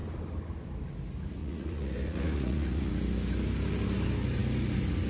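Car engine and road noise heard from inside the cabin while driving, a steady low rumble that gets a little louder about two seconds in.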